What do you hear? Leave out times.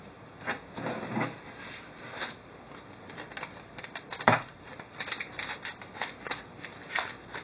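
Foil wrapper of an Upper Deck Artifacts hockey card pack crinkling and crackling as it is handled and torn open. It comes in irregular bursts with a few sharper snaps among them.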